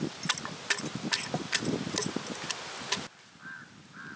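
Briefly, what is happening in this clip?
Sharp, irregular clicks and knocks in a stone mortar as garlic cloves and ginger are dropped in and worked with a wooden pestle, over low rustling.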